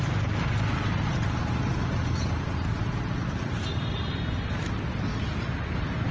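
Steady outdoor background noise: a low rumble with hiss, a little louder at the start and easing off. A brief faint high trill sounds about four seconds in.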